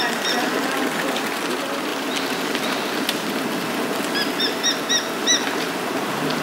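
Male Japanese sparrowhawk calling: two rapid series of short, high, evenly spaced notes, about five a second. The first series of about seven notes comes at the start, and the second, of about six, comes about four seconds in and rises slightly in pitch toward its end.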